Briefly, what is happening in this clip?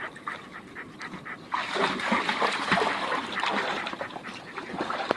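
A dog splashing and pawing in the water of a shallow inflatable paddling pool.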